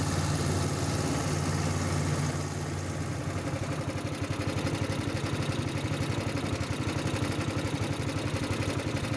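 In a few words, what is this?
boat engine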